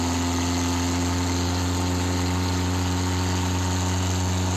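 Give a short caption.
Tractor's diesel engine running steadily as it drives, its note creeping slowly higher.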